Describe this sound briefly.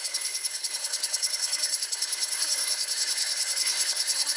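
Haas VF-6 CNC mill's boring head with a single brazed carbide tool fly-cutting a shallow crosshatch across the face of a large metal plate at 100 rpm. It makes a steady, high-pitched cutting sound that pulses in a quick, regular rhythm.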